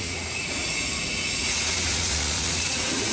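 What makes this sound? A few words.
welding arc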